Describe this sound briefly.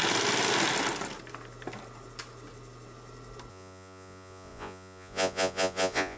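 Consew 225 compound-feed walking-foot industrial sewing machine, set to its longest stitch of about three stitches per inch, sewing a test seam in two short runs over a steady motor hum.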